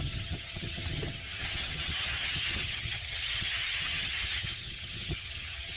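Suzuki Jimny's 1.5-litre four-cylinder petrol engine working under load as the 4x4 climbs a steep, loose sandy slope, with a rough rumble and a hiss of tyres on sand and grit. The hiss swells and the sound is loudest about three and a half seconds in, as the vehicle comes close.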